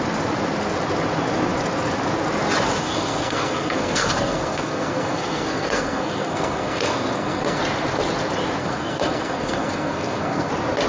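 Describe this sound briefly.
Chicken keema frying in oil and tomato masala in a kadai, a steady sizzle while it is stirred.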